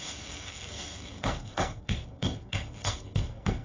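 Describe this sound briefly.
Metal meat tenderizer mallet pounding chicken breasts through a plastic bag on a cutting board.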